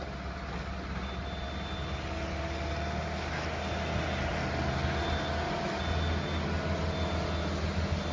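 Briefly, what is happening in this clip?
Mini skid steer loader's engine running steadily under work.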